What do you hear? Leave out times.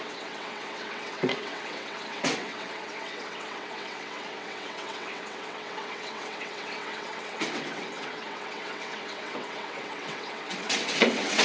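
Steady running, trickling water with a faint even hum under it, broken by a few short knocks and clicks.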